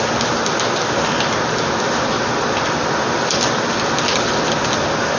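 A sheet of paper being folded and creased by hand into a paper airplane: a few faint crinkles and taps over a steady hiss.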